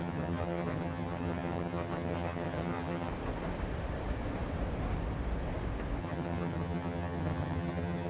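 Loud, steady rush of a fast stream's rapids, white water pouring over and around boulders.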